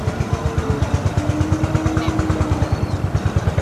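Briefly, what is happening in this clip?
A small engine running steadily.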